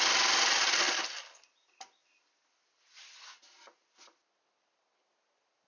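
Jigsaw cutting through a pine 2x4, running loud and steady for nearly two seconds, then switched off. A single click follows, then a few brief handling sounds of the board.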